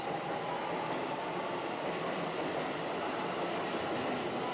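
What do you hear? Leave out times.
Keisei 3000-series electric train pulling out of the station.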